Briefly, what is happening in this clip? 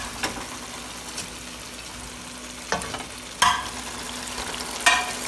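Chicken drumsticks sizzling in a nonstick frying pan of hot oily onion and spice base as they are added and turned with a wooden spoon, with about a dozen sharp knocks spread through it as pieces go in and the spoon strikes the pan.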